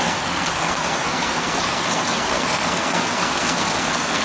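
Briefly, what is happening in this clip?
Heavy rain pouring steadily: a dense, even hiss of rain falling on the pavement, lawn and roofs.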